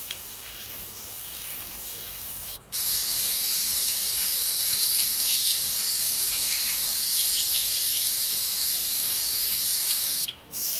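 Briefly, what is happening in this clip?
Steady, high-pitched chorus of insects in summer woodland.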